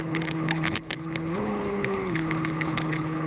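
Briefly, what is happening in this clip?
1997 Dodge Ram's 5.9 Cummins turbo-diesel heard from inside the cab while driving.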